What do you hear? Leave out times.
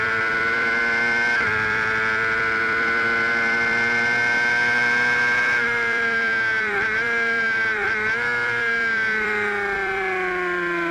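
Onboard sound of a Honda sportbike's engine at high revs with wind rush.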